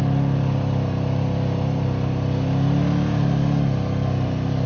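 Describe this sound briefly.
Off-road vehicle engine running while driving through swamp mud.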